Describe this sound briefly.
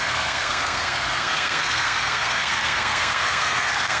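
Lionel New York Central model train set running on its track.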